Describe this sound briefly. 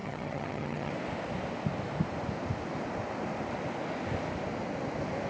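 Small sea waves breaking and surf washing up over wet sand, a steady rush.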